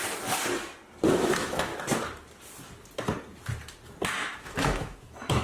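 Rustling and clattering of things being handled and moved, with a sharp knock about one and a half seconds in.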